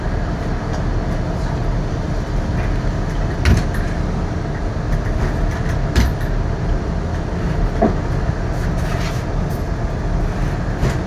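Steady low background rumble with three short knocks, the loudest about three and a half seconds in.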